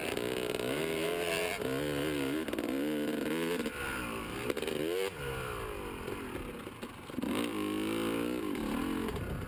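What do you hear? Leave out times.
Dirt bike engine heard up close from the bike itself, revving up and dropping back again and again as the rider accelerates and brakes around the turns of a motocross track.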